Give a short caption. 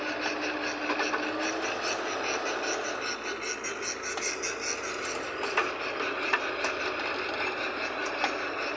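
Toyota truck engine running steadily under load as it works to get out of deep mud.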